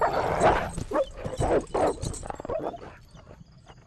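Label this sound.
dog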